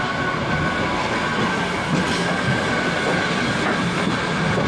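Train rolling slowly on track, its wheels clicking over rail joints about five times at uneven intervals, over a steady rolling noise.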